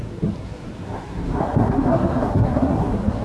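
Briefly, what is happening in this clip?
Distant thunder over a steady hiss of rain.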